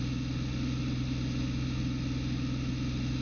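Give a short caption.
Cessna 210's single piston engine and propeller droning steadily, heard from inside the cabin.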